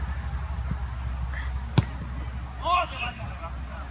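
A football kicked with one sharp thud about two seconds in, followed about a second later by a short shout from a player.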